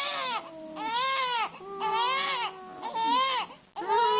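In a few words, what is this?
baby and dog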